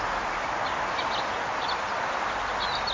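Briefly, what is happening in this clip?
Songbirds chirping with short, sharp calls at a feeding table.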